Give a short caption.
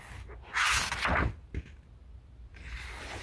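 A page of a hardcover picture book being turned by hand.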